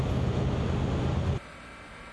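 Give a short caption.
Freight train rolling past on a bridge: a loud, steady rumble of wheels and cars on the rails.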